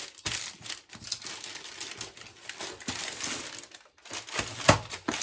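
Baking paper rustling and crinkling as a metal baking tin is turned over with it by hand, with a few knocks, the loudest a sharp one about four and a half seconds in.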